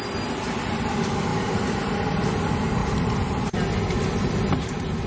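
Steady car engine and road rumble heard from inside the vehicle, cut off for an instant about three and a half seconds in.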